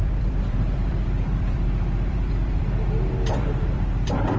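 Boat's generator running with a steady low hum. Near the end a rapid mechanical clattering starts, the hotwired anchor windlass beginning to haul in chain.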